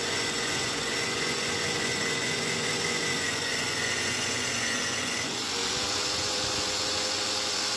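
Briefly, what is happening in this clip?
Juicer's electric motor driving a homemade mini lathe, running steadily with a whine.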